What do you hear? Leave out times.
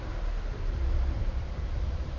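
Log truck's diesel engine pulling along a dirt road: a loud, deep, steady drone.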